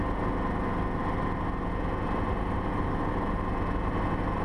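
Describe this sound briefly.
Schweizer 300CB helicopter in steady flight, heard from inside the cockpit: its four-cylinder Lycoming piston engine and rotors running at a constant pitch and level.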